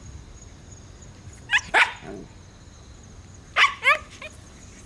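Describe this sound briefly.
A dog barking.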